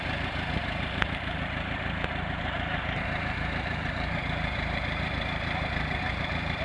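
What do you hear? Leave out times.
Farm tractor's diesel engine idling steadily.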